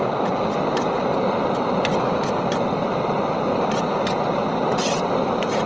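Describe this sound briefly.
Light clicks and scrapes of small metal camp cookware being handled.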